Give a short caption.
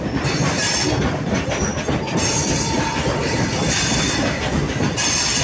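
WAG-9 electric locomotive and its long rake of open box wagons rolling slowly past at close range. The wagon wheels clatter steadily over the rail joints, with brief wheel squeals now and then.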